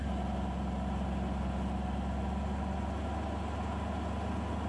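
Cummins NHC250 inline-six diesel idling; right at the start the switch is hit and the air-operated fan clutch engages, and the engine-driven cooling fan comes on with a steady rushing of air over the engine's low hum.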